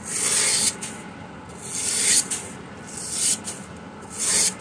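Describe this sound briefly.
A paintbrush sweeping steel swarf and chips off a lathe's cross-slide, about five quick scratchy swishes.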